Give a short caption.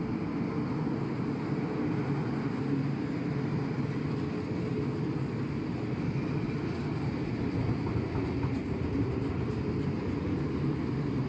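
Freight train of open coal wagons passing close by.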